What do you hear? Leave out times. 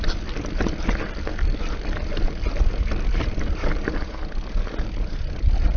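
Orbea Rallon enduro mountain bike descending rocky singletrack: tyres rolling over stones and gravel, with frequent knocks and rattles from the chain and suspension over the rough ground.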